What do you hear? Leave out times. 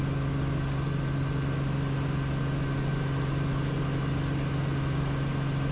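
Helicopter in flight: a loud, steady drone of engine and rotor, with an unchanging low hum.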